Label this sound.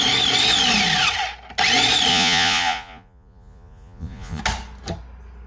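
food processor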